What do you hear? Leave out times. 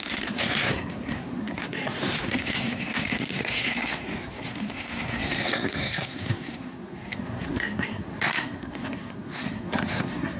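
Clear plastic shrink-wrap being torn and crinkled off a DVD case, a crackling rustle with many small clicks as the case is handled.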